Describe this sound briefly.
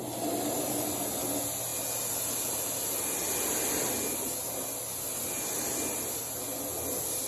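Sharp Super Charged Twin Energy upright vacuum cleaner. A few clicks come first.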